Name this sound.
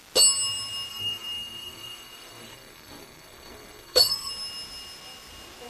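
bell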